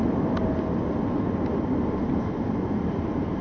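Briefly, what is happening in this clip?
Meitetsu electric train running, heard from inside the car.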